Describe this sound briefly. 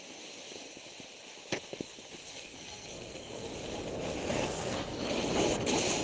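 Snowboard sliding and carving over snow, a rough scraping hiss mixed with wind on the microphone.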